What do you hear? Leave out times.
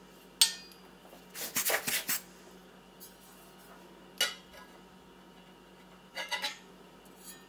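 Steel kitchen knife blade clinking against a ceramic plate.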